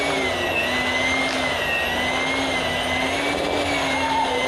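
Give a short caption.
Electric hand mixer beating boiled potatoes with milk and butter in a steel pot.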